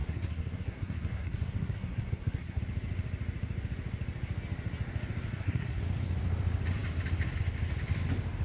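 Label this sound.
engine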